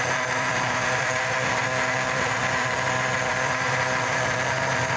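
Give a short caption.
Countertop blender motor running steadily at high speed, whirling a watery mix of tomatoes and cheese in the jar.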